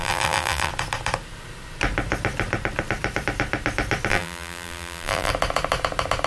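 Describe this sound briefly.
Typing on a Vortex KBt Re:68 mechanical keyboard with lubed KTT Strawberry linear switches, an FR4 plate and Drop DCP keycaps, its case dampened with PE foam, Kilmat and EPDM tape. Two long stretches of fast, continuous keystrokes, a pause with a single click.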